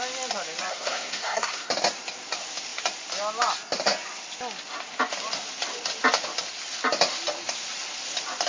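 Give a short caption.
Egg fried rice frying in a wok: a steady sizzle, with the metal ladle repeatedly scraping and clanking against the wok as the rice is stirred and tossed.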